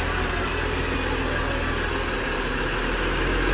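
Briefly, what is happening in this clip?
Diesel engine of a Shuttlewagon railcar mover running as the machine drives along the track toward and past.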